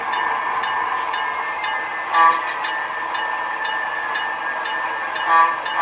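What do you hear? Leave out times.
Sound-equipped model diesel locomotive's onboard sound running steadily as it switches cars.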